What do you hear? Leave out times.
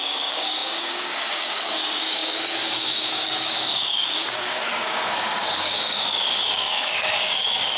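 A hand power tool polishing wheels, its motor whining at a steady high pitch, with brief dips in pitch now and then as it is loaded.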